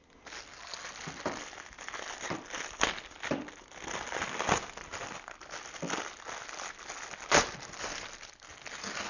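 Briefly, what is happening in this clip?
Packaging crinkling and rustling as it is unwrapped and pulled off a new capsule coffee machine, with scattered sharp clicks and crackles.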